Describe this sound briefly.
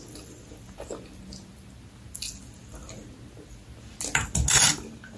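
Close-miked eating sounds of a meal of sausage, rice and cucumber: wet chewing and biting with scattered crunches.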